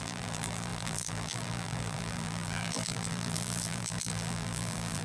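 A metal wrench clinking and clicking against engine parts in a Mazda Miata's engine bay. There are a handful of separate sharp clinks, with the loudest about two and a half seconds in, over a steady low hum.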